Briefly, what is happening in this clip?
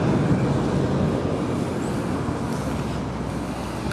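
A large vehicle's engine running with a steady low hum over wind and traffic noise.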